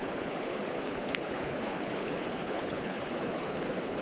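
Shallow river running over stones: a steady rushing of water, with one brief click about a second in.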